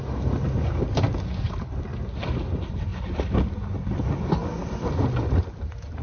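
Jeep Cherokee KL crawling up a loose, rocky dirt climb: the engine runs steadily under the sharp crunches and knocks of rocks under the tyres, getting quieter near the end.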